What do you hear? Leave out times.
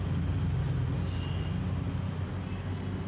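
Outdoor ambience.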